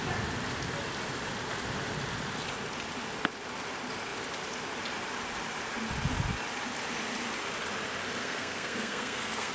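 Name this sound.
rain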